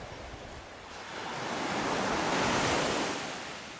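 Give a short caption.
Small waves washing up on a sandy beach.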